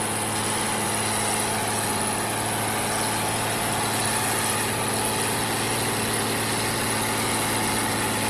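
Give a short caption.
Large articulated four-wheel-drive tractor's diesel engine running steadily as the machine works in deep snow.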